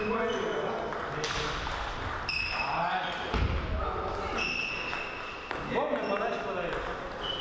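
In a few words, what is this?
table tennis ball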